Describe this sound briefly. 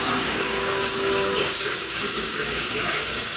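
Kitchen sink faucet running steadily, the water hissing into the sink.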